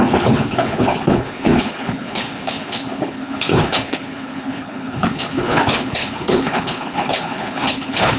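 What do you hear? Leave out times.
Dog nosing, pawing and tearing at a cardboard box to get food out of it.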